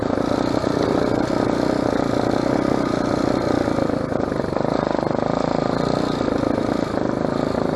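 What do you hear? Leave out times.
Off-road motorcycle engine running while being ridden along a trail, the revs rising and falling with the throttle, with some clatter over the rough ground.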